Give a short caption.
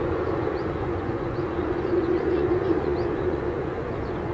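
Twin-jet airliner on final approach with its landing gear down, its engines making a steady drone with a held tone. Short high chirps repeat faintly over it.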